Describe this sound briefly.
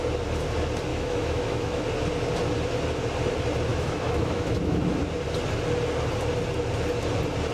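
Volvo B5LH diesel-electric hybrid double-decker bus heard from inside the cabin while under way: a steady drivetrain hum with a thin whine, road noise and body rattle.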